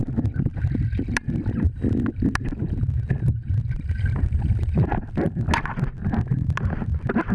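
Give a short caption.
Muffled underwater sound of a swimming pool picked up by a submerged waterproof camera.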